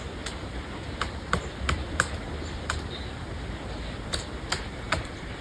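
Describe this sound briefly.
Pileated woodpecker pecking and chiselling into dead wood.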